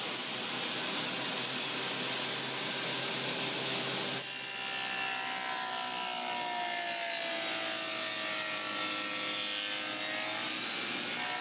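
Table saw spinning a dado blade stack, reaching full speed at the start and running with a steady high whine. About four and a half seconds in, the dado bites into the clamped boards as the sled is pushed through, and the pitch sags under the load for several seconds. Near the end the whine climbs back up as the blade clears the cut.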